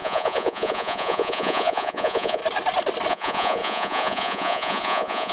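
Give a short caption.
Manual miter saw cutting through a green oak mallet head, steady back-and-forth rasping strokes of the blade in the wood.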